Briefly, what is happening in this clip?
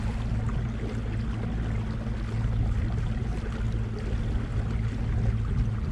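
Small boat motor running steadily as the boat moves along, a low even hum, with water and wind noise over it.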